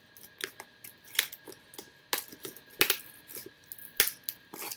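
Irregular sharp clicks, taps and knocks of packaging and products being handled in a cardboard box. The two loudest knocks come about three and four seconds in.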